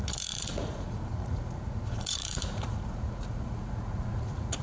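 Ratchet wrench clicking faintly in two short bursts of about half a second each, as it tightens a new oil filter the extra three-quarter turn past gasket contact.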